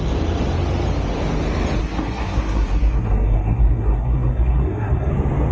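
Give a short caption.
Hong Kong double-decker electric tram running along street rails, heard from on board: a steady low rumble of the wheels and running gear.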